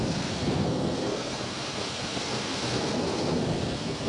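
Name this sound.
wind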